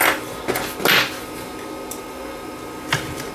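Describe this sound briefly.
Scattered clicks and knocks of screws and parts being handled as the front panel of a compact stereo amplifier is screwed back on.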